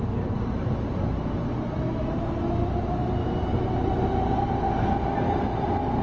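Tren Urbano metro train heard from inside the car as it accelerates away from a station: the electric traction motors give a whine that rises slowly in pitch over a steady rumble of wheels on track.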